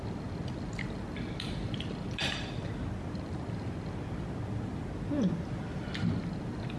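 Eating at a table: a few light clicks and taps of cutlery on a plate, the sharpest about two seconds in, and a short falling "mm" about five seconds in, over a steady low room hum.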